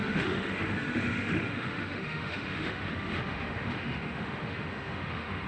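Steady wind noise buffeting the microphone, heaviest in the low end.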